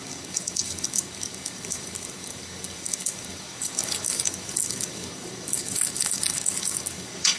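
Clear slime being stirred and pulled with a plastic stirrer in a small glass jar: faint sticky crackles and squelches, with one sharper click near the end.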